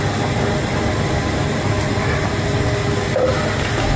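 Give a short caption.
Cooking oil in a nonstick frying pan on a gas burner: a steady low hiss and faint sizzle, with four light knocks.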